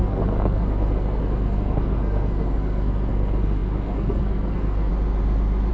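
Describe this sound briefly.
Small river ferry's engine running steadily under way, with wind noise on the microphone.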